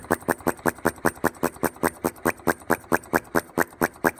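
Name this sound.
model engine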